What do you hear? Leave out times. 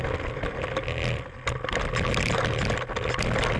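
Mountain bike riding fast down a dirt trail, heard from a camera on the bike or rider: wind rushing over the microphone, tyre rumble and the bike rattling over bumps.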